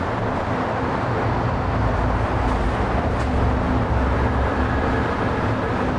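Steady low rumble and hiss of city traffic ambience.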